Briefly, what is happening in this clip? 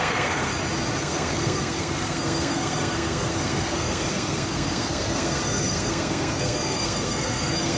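Holztek PRO-R1V9F heavy-duty CNC router running, its spindle cutting outlines into a wood panel.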